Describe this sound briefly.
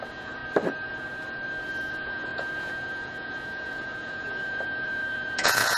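MIG welder setup: a steady high electrical whine.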